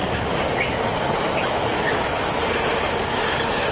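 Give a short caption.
A long container freight train passes close by at speed: a steady rumble of wagons with clickety-clack from the wheels over rail joints.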